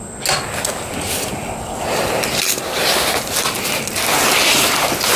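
Paper shooting targets rustling and sliding against each other on a bench as they are picked up and shuffled, with a few sharp snaps scattered through it, four in all.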